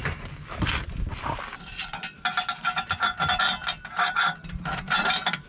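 Metal exhaust hardware being handled and fitted by hand: quick metallic clicks, clinks and scrapes of nuts and bolts against the steel exhaust flanges, busiest in the second half with a faint ringing behind the clicks.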